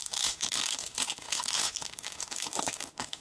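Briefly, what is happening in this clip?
Crinkling and tearing of a foil trading-card pack wrapper being ripped open and handled.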